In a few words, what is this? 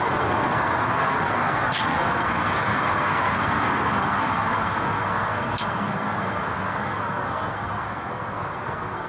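ambient noise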